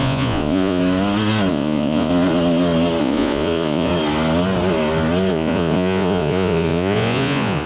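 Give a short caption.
Enduro dirt bike engine running under constantly worked throttle.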